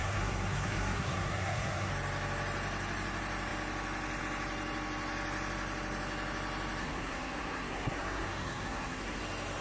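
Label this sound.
excavator engine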